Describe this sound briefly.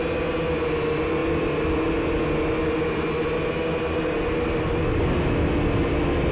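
Small toy quadcopter's motors and propellers humming with a steady whine, heard through the drone's own onboard camera.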